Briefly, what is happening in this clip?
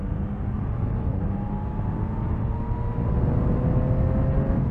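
2024 Yamaha MT-09's 890 cc three-cylinder engine accelerating hard, its pitch climbing through the gears.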